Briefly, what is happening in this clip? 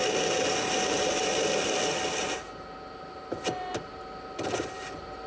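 Valve guide cutter on a guide machine spinning down into a worn exhaust valve guide, cutting its top flush with an aluminum cylinder head.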